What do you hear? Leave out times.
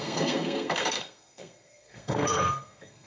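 Kitchen clatter of dishes and utensils being handled.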